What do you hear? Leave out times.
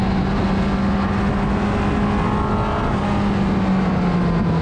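Motorcycle engine ridden hard.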